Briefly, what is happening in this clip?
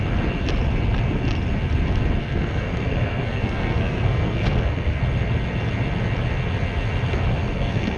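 Wind rushing over a GoPro's microphone on a bicycle riding at about 17 mph, with tyre noise on the paved trail. A few faint ticks come through the steady noise.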